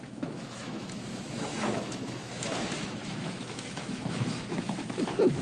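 Scuffling footsteps and the knocking and rustling of cardboard stage props being shifted and carried across a hard floor. A few short voice sounds come near the end.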